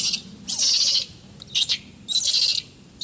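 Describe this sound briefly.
Macaques screaming in a fight: a rapid run of short, shrill screams.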